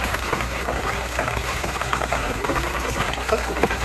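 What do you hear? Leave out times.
Food frying in hot oil: a steady, dense crackle of many small pops and sizzles.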